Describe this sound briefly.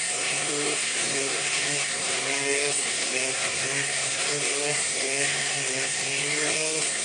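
Blade Alpin 520 two-stroke petrol brushcutter running under load while cutting tall grass, its engine speed rising and falling as it cuts.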